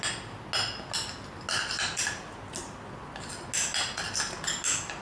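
A spoon stirring in a small glass bowl, clinking lightly against the glass about three times a second with a short pause near the middle, mixing an oil-and-ginger-powder paste.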